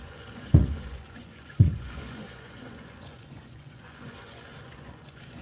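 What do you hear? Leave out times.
Hand-milking a Jersey cow: streams of milk squirting into a plastic five-gallon bucket.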